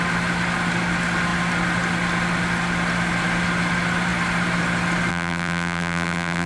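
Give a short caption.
Kitchen exhaust fan running with a steady hum, over onions sizzling in butter in a pot.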